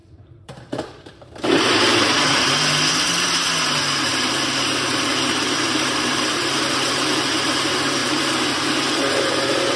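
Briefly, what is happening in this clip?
Personal bullet-style blender running, blending pomegranate seeds with water.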